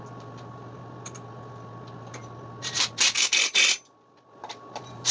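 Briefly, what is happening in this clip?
Power tool, most likely a cordless impact wrench, running in a quick run of short bursts.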